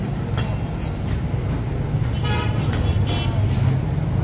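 Road traffic: a steady low engine rumble from passing vehicles, with a vehicle horn tooting briefly about two and a half seconds in. Scattered sharp clicks and clinks sound over it.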